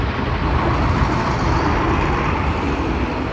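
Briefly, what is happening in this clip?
Road traffic passing close by: diesel lorries and cars driving past with a steady low rumble of engines and tyres.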